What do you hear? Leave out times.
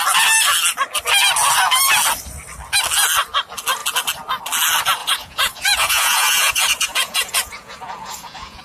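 A flock of geese honking loudly, many overlapping calls, as they crowd in to be fed.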